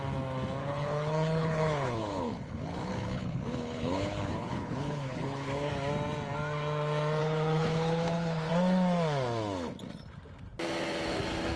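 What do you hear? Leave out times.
Small single-cylinder go-kart engine revving as the kart drives around: its pitch falls and climbs back up again and again.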